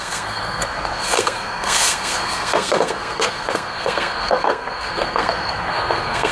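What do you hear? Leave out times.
Irregular clicks and knocks of a screwdriver and hard plastic parts as a Yamaha R6's airbox cover is unscrewed and lifted and the air filter handled.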